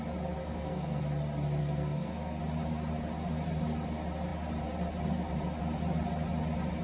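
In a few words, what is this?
car engine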